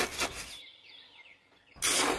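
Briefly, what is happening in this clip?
Birds chirping in the background, with repeated sharp clicks and taps. The sound comes in short stretches that start and stop abruptly.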